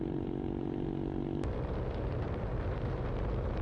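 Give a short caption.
Honda Monkey's single-cylinder engine running steadily at highway speed, with wind on the microphone.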